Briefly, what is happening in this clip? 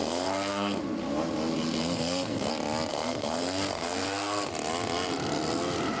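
Aerobatic model plane's engine and propeller running, with the pitch swooping rapidly up and down again and again as the throttle is worked to hold the plane in a nose-up hover.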